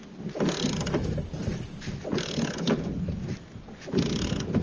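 Socket ratchet clicking in short bursts as a bolt is turned with it.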